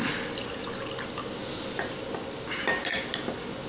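Lemon juice poured from a small metal bowl into thinned tahini sauce while a spoon stirs it, with a few light clinks of the spoon or metal bowl, the sharpest near the end.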